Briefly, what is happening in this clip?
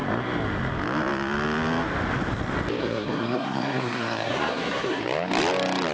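Motocross bike engine at full throttle, heard from the bike itself, revving up and dropping back again and again as it shifts through the gears.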